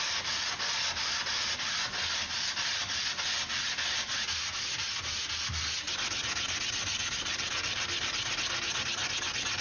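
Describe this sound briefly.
Sandpaper on a block rubbed back and forth by hand over the rusty steel blade of an antique bread cutter, a rapid, steady scraping rhythm that takes the rust off.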